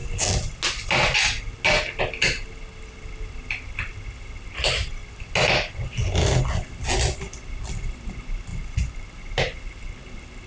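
Scattered clicks and taps of small plastic RC-truck parts and hardware being handled and fitted, with the sharpest click about half a second in.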